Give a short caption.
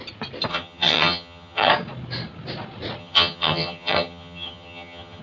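Metal hand tools and loose parts clinking, rattling and scraping against a 390cc generator engine and its steel frame during disassembly, in irregular bursts with a few sharp knocks.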